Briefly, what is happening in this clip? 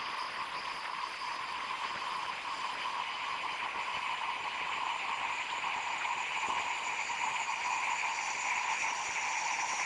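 Musique concrète electroacoustic texture: a dense hissing noise with pitched bands that slowly sink.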